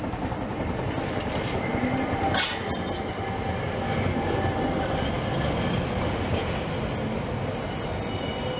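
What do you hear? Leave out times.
Hiroshima Electric Railway streetcars running along street track, a steady rumble of the cars on the rails.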